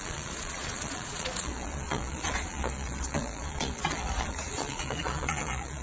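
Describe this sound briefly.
Urad dal vadas sizzling as they deep-fry in hot oil, with scattered clicks and scrapes of a perforated steel skimmer against the pan as they are turned.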